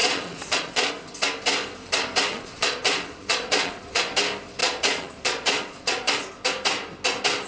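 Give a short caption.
Thirty-year-old washing machine spinning with a load of stones in its drum.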